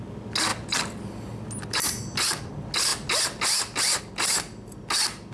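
Cordless drill run in about a dozen short bursts, its bit grinding into a metal washer as it drills a hole through it.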